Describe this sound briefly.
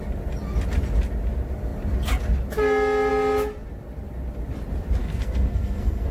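Steady low rumble inside the cab of a WDG-3A diesel locomotive under way: its 16-cylinder ALCO diesel engine and the wheels on the track.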